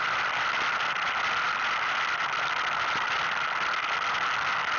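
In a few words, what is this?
ATV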